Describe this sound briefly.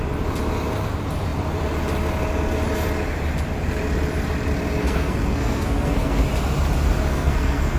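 Street traffic: a city transit bus running close by and cars driving past, a steady low drone with a faint steady hum above it.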